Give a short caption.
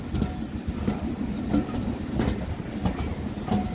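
Heritage diesel-hauled train running steadily over jointed rails: a continuous rumble with rapid clickety-clack from the wheels.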